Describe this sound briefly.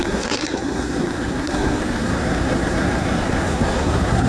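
Car engine idling steadily, broken by about seven sharp knocks and thuds, some with a short drop in the engine sound after them.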